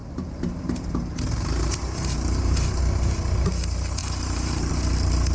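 Stick-welding arc struck about a second in, crackling and sizzling steadily as bars are welded onto a steel pipe fence post. A steady engine drone runs underneath.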